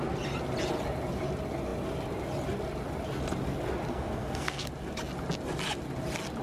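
Luggage-wrapping machine running: the turntable motor gives a steady hum as the suitcase spins and the stretch film winds on. Several sharp crackles come about four and a half to six seconds in.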